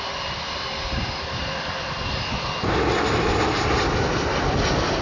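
Jet engine noise from an Airbus A380's four Engine Alliance GP7270 turbofans: a steady rush with faint whining tones. About three seconds in it steps up suddenly to a louder, fuller rush.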